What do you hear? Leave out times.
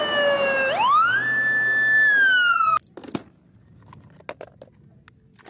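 Ambulance siren wailing.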